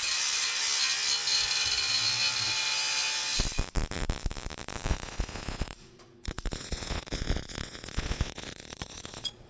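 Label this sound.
angle grinder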